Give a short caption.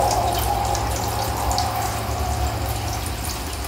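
Rain falling on a grass lawn, a steady hiss dotted with many small drip ticks.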